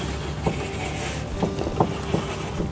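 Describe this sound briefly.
Felt-tip markers tapping and scratching on paper as polka dots are drawn, many small irregular taps over a steady low hum.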